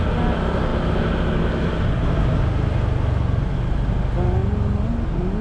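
Steady engine and road noise of a moving motor vehicle, heard from on board.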